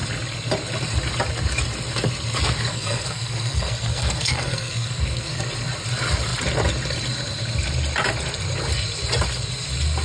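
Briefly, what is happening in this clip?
Water running steadily from a tap into a sink, with scattered small clicks and knocks throughout.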